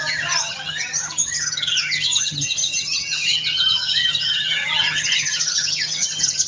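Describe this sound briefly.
White-rumped shama (murai batu) singing a fast, unbroken stream of varied notes and rapid trills, sharp and piercing, packed with mimicked calls of other birds.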